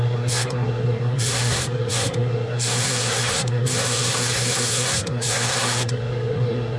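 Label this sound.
airbrush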